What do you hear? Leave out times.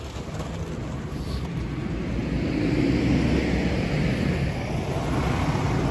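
Street traffic: a car passing close by.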